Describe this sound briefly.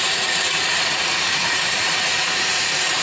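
Bandsaw running and cutting a curved line through plywood, a steady whir of motor and blade.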